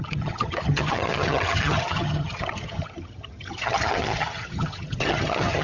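A hooked musky thrashing and splashing at the surface beside the boat, in two spells of uneven splashing with a short lull about three seconds in.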